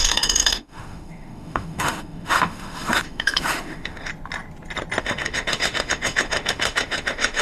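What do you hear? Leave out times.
Electric arc welding in several crackling bursts, a nut being welded onto a steel block, with metal clinks and taps of the parts being handled between the bursts.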